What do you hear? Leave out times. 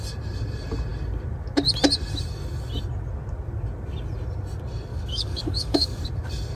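Young pigeon squabs peeping in short, high squeaks, scattered irregularly as a hand reaches in and touches them, with a few sharp clicks over a low steady rumble.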